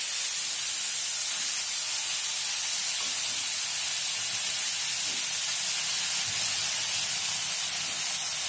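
Cut vegetables and small fish frying in hot oil in a wok, a steady sizzling hiss as the mixture is tipped in and settles in the pan.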